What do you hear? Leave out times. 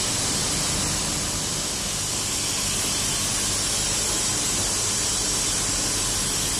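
Turbosol TM250E pneumatic screed pump at work: a steady engine running under a loud, even rush of compressed air driving screed down the delivery hose.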